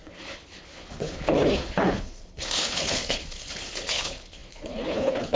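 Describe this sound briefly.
Cardboard shipping box being opened.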